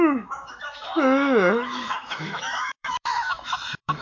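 A person's voice making drawn-out wordless wailing calls, the pitch swooping up and down, twice in the first two seconds. The sound cuts out briefly twice about three seconds in.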